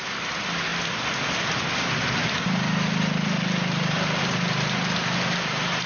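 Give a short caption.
Heavy rain pouring onto a road and surrounding surfaces, a dense steady hiss.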